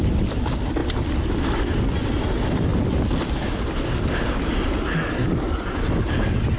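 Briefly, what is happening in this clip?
Wind buffeting the microphone on a fast mountain-bike descent, over the rumble of knobby tyres on dry dirt singletrack. The bike's chain and frame rattle and clack over bumps all the way through.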